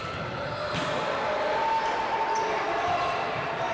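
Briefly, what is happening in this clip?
Basketball bouncing on a gym court during play, with voices echoing in the large hall.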